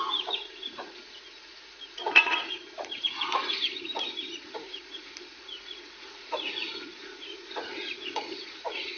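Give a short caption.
Chickens clucking repeatedly.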